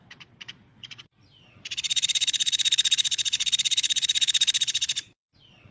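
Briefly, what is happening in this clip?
Caladi (small woodpecker) calling.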